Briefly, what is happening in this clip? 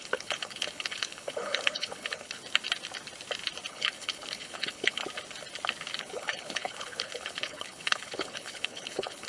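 Underwater crackling: a dense, steady patter of small clicks and snaps over a rocky seabed, picked up by an action camera sealed in its waterproof housing below the surface.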